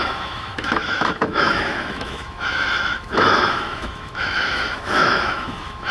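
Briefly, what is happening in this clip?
A man breathing heavily close to the microphone.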